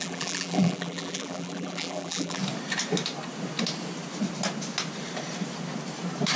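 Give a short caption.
Irregular small clicks and taps of a screwdriver on the terminal screws of a blue plastic caravan hook-up plug as the live and neutral wires are tightened in, with the plug being handled and turned.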